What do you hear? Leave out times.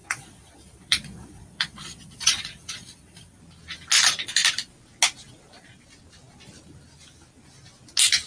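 Hard parts of a studio easel clicking and knocking as they are worked by hand during assembly.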